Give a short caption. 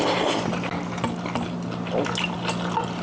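Mukbang eating sounds: noodles and soup being slurped and food chewed, in short irregular bursts, with a steady low hum underneath.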